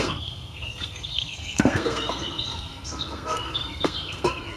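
Songbirds chirping and singing, many short quick notes throughout, with a single sharp knock about two seconds in.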